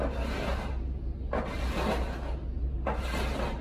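Three slow, rough scraping strokes, about one every second and a half, over a steady low hum.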